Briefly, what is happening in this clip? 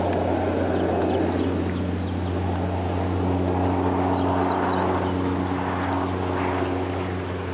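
Agricultural spray plane's piston engine droning at a steady pitch, slowly fading as it draws away.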